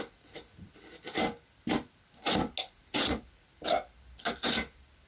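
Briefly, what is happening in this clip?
Raw potato scraped in short, uneven back-and-forth strokes across a homemade slicer fitted with an old snap-off utility-knife blade, each stroke a brief rasp as a slice is cut.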